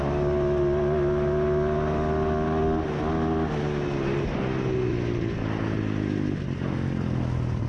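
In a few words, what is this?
dirt bike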